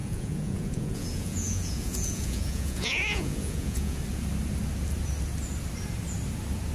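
A cat gives one short meow that falls in pitch, about three seconds in.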